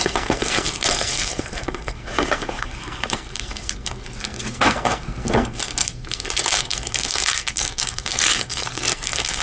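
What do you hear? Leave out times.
Foil wrapper of a trading-card pack being torn open and crinkled by hand.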